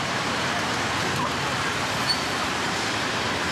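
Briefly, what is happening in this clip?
Steady road traffic noise, an even hiss of passing vehicles, with a few faint clicks now and then.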